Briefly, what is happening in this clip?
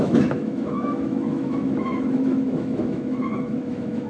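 Inside a JR 115-series electric train running on the line: a steady hum of motors and wheels on rail.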